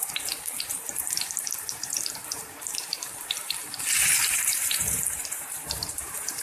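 Batter-coated jackfruit pakoras sizzling and crackling in hot oil, with many small pops. A louder surge of sizzling comes about four seconds in, as another battered piece goes into the oil.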